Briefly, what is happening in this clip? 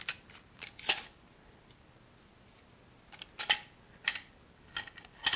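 Steel F-clamp being handled.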